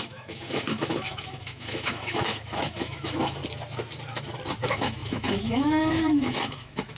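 Scissors snipping through the woven sack wrapping of a parcel: a handful of sharp, separate snips. About five and a half seconds in, a short low call rises and falls in pitch.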